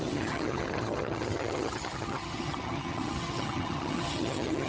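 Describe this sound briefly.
A boat's engine running at a steady pitch as the boat moves across open water, with wind buffeting the microphone in gusts.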